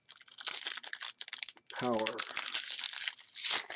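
Foil wrapper of a 1993 Pro Set Power football card pack crinkling and tearing as it is ripped open by hand. It is a rapid run of crackles, loudest just before the end.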